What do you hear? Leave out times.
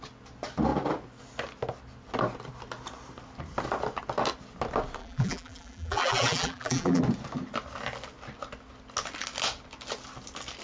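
Foil trading-card pack wrappers crinkling and tearing as packs are opened and handled, with several sharp clicks and taps in between.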